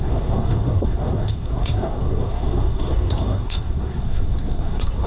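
Close mouth sounds of a person biting and chewing grilled pork barbecue pulled off a skewer, with several sharp clicks scattered through the chewing.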